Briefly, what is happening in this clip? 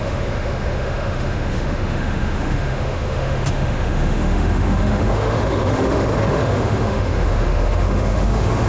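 Volvo VNL860 semi-tractor's diesel engine heard from inside the cab as the truck pulls away and drives slowly without a trailer.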